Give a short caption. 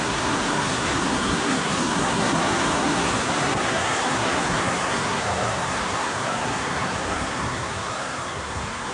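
Steady outdoor rushing noise with no distinct events.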